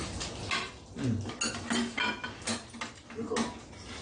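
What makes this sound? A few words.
cutlery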